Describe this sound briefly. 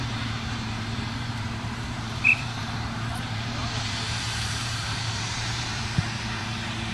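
Open-air sound of an amateur soccer match: distant players' voices and a few sharp knocks of the ball being kicked, over a steady low hum.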